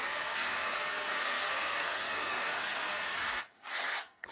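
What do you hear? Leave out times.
Cordless drill boring with a 30 mm Forstner bit into a timber block.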